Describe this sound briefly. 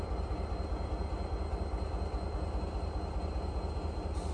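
Electric passenger train running along the track.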